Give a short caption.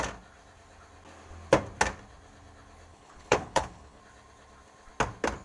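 Metal drink cans set down and shifted on a refrigerator's plastic shelves.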